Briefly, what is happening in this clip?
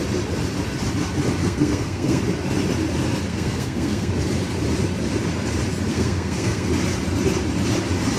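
Loaded coal hopper cars of a long freight train rolling steadily past, wheels on rail making a constant low rumble.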